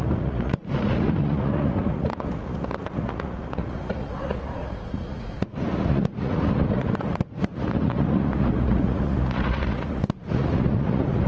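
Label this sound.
fireworks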